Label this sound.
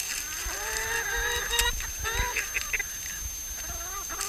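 chicken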